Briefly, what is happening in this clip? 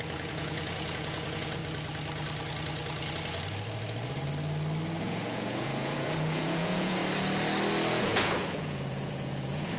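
Freshly rebuilt 1956 Ford 312 Y-block V8, stroked to 358, firing up on an engine run stand with a simple break-in exhaust and settling into a steady fast idle.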